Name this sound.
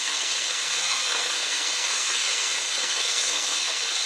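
steam roller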